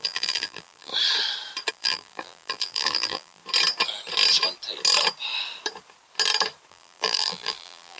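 Hand ratchet clicking in about ten short bursts of strokes as it tightens a bolt on a motorcycle crash bar's top bracket, opening with a sharp metallic clink.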